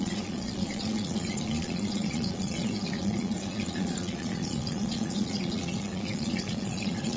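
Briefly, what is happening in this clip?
Reef aquarium water circulation: steady, faint trickling and dripping water with a low steady hum underneath.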